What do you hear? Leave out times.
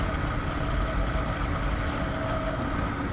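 Suzuki Gixxer single-cylinder motorcycle engine running steadily while cruising at a constant throttle, over a low rumble of wind on the microphone.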